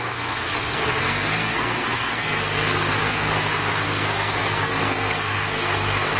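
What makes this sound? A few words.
tractor engine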